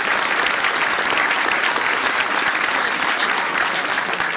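Audience in the stands applauding: a dense, steady clapping that holds at full strength throughout.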